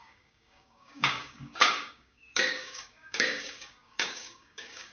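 A kitchen utensil scraping and knocking inside a plastic mixer beaker, scooping a thick whipped mixture out into a bowl of batter: a run of about seven short scrapes, starting about a second in.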